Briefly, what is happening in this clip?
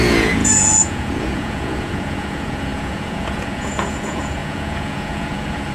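A motor vehicle passing.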